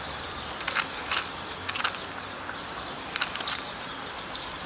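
Cat eating dry kibble, with faint, irregular crunches as it chews.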